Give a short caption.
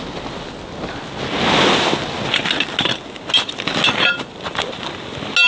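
Metal tent stakes clinking against each other and against the hatchet head.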